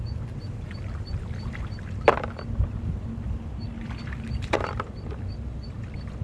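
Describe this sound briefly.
Freshwater clams dropped one at a time into a plastic basin while gathering them from shallow water.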